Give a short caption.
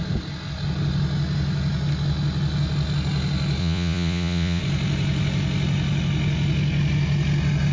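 2006 LBZ Duramax 6.6-litre V8 turbo-diesel with a 5-inch straight-pipe exhaust, running at idle as the truck is driven slowly.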